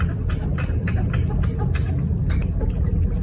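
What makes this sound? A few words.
cat suckling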